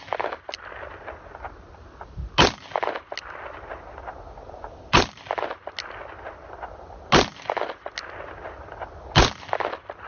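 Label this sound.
revolver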